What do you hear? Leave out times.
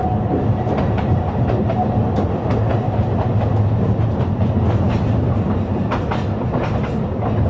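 Narrow-gauge Alishan Forest Railway train running, heard from on board: a steady rumble with repeated clicks of wheels over rail joints.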